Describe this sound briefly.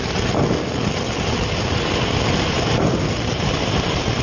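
Ajantha Fireworks 'Crackling Peacock' fan fountain spraying several jets of sparks.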